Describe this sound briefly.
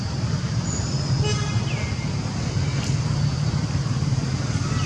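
Steady low hum of a running engine.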